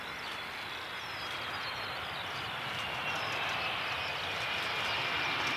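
Boeing 757's Rolls-Royce RB211 jet engines during the landing rollout: a steady rush that grows louder, with a high whine drifting slightly down in pitch.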